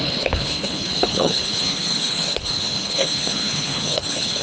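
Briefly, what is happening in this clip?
A knife cutting through an onion on a plastic cutting board, making irregular sharp knocks as the blade meets the board. A steady high chorus of crickets runs underneath.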